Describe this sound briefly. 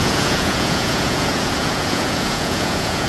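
Rushing whitewater of a fast river pouring over rocks below a waterfall.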